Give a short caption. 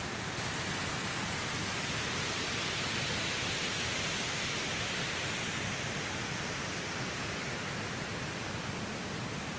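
Steady rushing of water from a waterfall.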